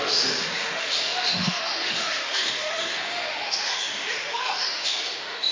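Basketball dribbled on a hardwood gym court, with one clear low bounce about one and a half seconds in, over a steady murmur of the crowd in a large hall.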